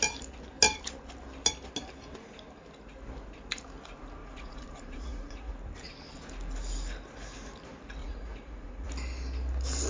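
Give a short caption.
Close-up eating sounds of spicy instant noodles: chewing, with scattered sharp clicks of plastic chopsticks against a ceramic plate.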